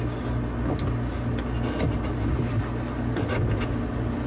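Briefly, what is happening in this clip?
Gloved hand working a battery loose inside a mini Jeep's plastic body: faint rubbing and scraping with a few light knocks, over a steady low hum.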